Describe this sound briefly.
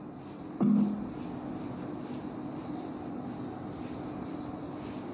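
Chalkboard duster rubbing across a chalkboard, wiping off chalk writing: a steady scrubbing noise.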